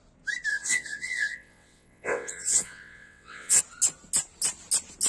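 A person's warbling whistle, then a quick run of sharp tongue clicks at about three a second, calling a Siberian husky puppy.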